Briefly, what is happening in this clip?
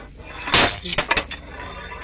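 Standard penetration test drive hammer, a heavy steel weight raised on a rope and dropped by hand onto the anvil on the drill rods.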